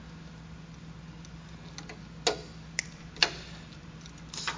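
Needle-nose pliers' wire cutter clicking sharply as it cuts back a wire, three crisp snaps about half a second apart after the halfway point, with a brief scrape of metal near the end.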